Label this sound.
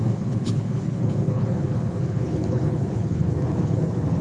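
motor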